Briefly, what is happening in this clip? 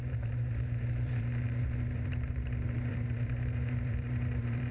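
Motorcycle engine running under way, with a steady rush of wind and road noise.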